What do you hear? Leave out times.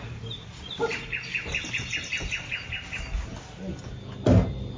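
A few footsteps.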